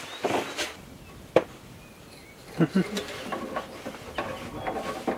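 A few light clicks and knocks from hands handling sink fittings and hose under a sink, with one sharper click and a few brief murmurs of a voice.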